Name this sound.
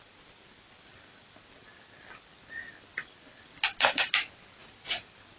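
debubbling tool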